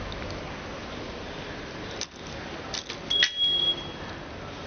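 Keys jangling and clinking in a hand, a cluster of metallic clicks and short rings between about two and four seconds in, over a steady background hiss.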